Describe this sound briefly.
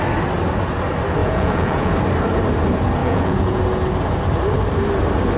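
Airbus A320-216's twin CFM56 jet engines running at low taxi power, a steady rumble and hiss as the airliner rolls slowly along the runway.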